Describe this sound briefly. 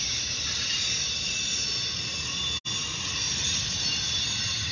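Freight train's autorack cars rolling past close by: steel wheels on rail with a steady rumble and a high-pitched wheel squeal.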